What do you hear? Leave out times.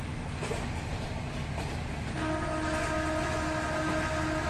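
Inside a KiHa 40-series diesel railcar running at speed: the diesel engine drones under the rumble and clatter of the wheels on the rails.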